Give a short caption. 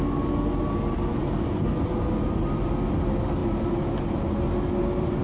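Cabin of a Class 378 electric multiple unit: traction motors whining and rising in pitch as the train picks up speed, over a steady rumble of wheels on rail.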